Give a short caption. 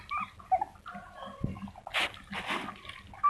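Puppies whimpering in many short, high squeaks.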